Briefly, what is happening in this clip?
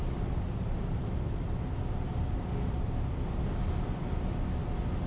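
Scania R410 truck's 13-litre inline-six diesel and tyres on the road: a steady, low drone while driving.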